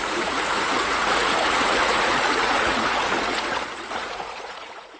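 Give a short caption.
Running, splashing water.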